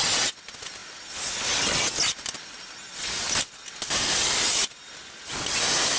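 Cordless drill-driver driving wood screws into the thick boards of a workbench top: several short runs, each building up and cutting off abruptly as a screw seats.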